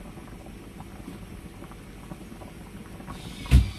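Coconut-milk rendang sauce simmering in a pan, with a steady faint bubbling and small crackles. A single dull knock about three-quarters of the way through is the loudest sound.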